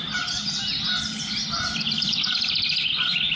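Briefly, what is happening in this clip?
Wild birds calling and singing, faint.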